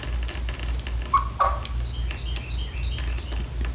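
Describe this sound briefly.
Chicken moving about in a paper-lined wire crate: a couple of short soft clucks early on the way.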